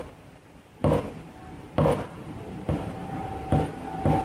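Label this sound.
tabletop taps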